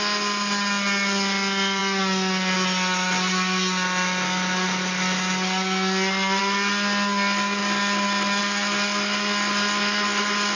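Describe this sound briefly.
Deko oscillating multi-tool running continuously, its blade buzzing as it cuts into a thick round slice of log. The steady buzz sags slightly in pitch a couple of times.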